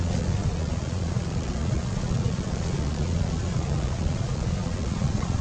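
Steady outdoor background noise: an even hiss with a low rumble underneath and a few faint ticks, with no monkey calls.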